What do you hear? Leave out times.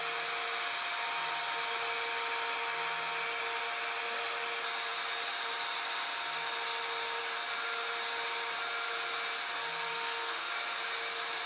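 CNC router's 710-watt router spindle running with a steady whine while a 15-degree V-bit engraves walnut 1.5 mm deep. Under it, a lower hum comes and goes.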